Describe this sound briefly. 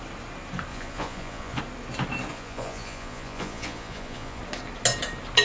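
Metal forks clinking against a steel pot and a glass bowl as a whole boiled chicken is lifted out of the broth. Light scattered clicks.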